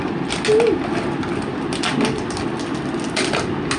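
A few sharp, widely spaced clicks and taps, about four in all, over steady low background noise.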